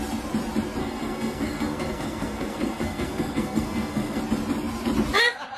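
Motor and belt of a low walking-pad treadmill running steadily. It cuts off near the end into a brief, sudden loud sound.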